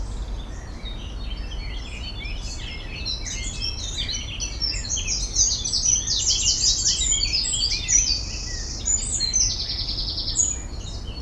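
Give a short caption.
Songbirds singing: a busy chorus of high chirps and fast trills that swells and fades several times.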